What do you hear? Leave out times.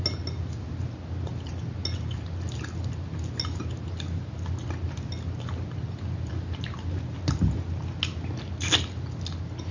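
Crab shells cracking and crunching, with chewing, close to the microphone.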